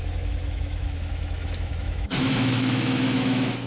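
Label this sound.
car engine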